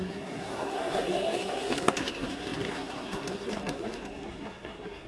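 Model train running on layout track: a motor whir and wheel rumble, with a quick run of clicks about one and a half seconds in as the wheels pass over rail joints, fading toward the end.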